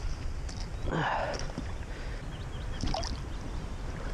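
A small zander (pikeperch) splashing in the water on the end of a fishing line, with one louder splash about a second in and a sharp knock near the end.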